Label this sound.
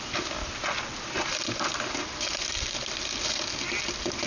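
rustling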